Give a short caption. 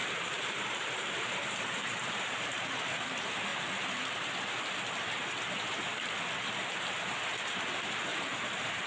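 Heavy rain pouring down steadily: a dense, even hiss of drops that does not let up.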